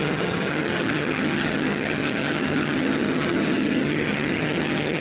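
A pack of motocross bikes racing, many engines revving together in a loud, steady drone.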